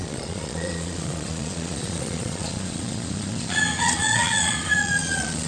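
A rooster crowing once, a single call of about a second and a half in the second half, over a steady low rumble.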